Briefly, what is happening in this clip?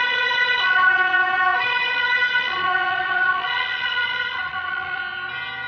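Fire service van pulling away with its engine running.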